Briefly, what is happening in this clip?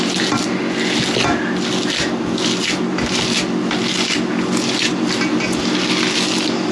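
Hands squishing and kneading boiled cassava mash in a stainless steel bowl, with irregular sharp clicks and knocks against the metal bowl.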